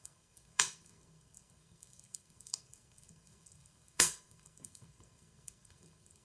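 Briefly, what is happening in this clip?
Wood fire crackling.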